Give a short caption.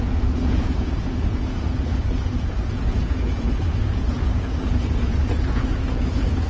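A long freight train of covered box wagons rolling past: a steady low rumble of wheels on rail with a constant low drone and faint scattered clicks, unchanging throughout.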